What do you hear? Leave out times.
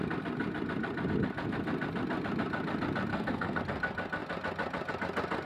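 Single-cylinder diesel engine of a two-wheel tractor (power tiller) running under load, hauling a trailer of rice sacks, with a rapid, steady firing beat.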